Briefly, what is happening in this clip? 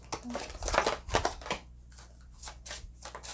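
Tarot and oracle cards being shuffled and laid down on a table, a steady run of quick snaps and taps of card stock.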